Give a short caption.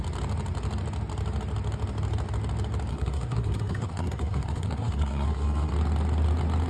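Monster truck engine running loud.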